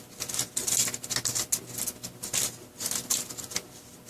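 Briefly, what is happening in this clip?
Plastic felt-tip markers held between the fingers clicking and tapping against one another in quick, irregular, soft taps, like light typing.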